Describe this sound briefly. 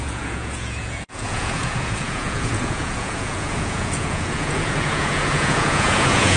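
Road traffic noise: passing vehicles rising and fading one after another.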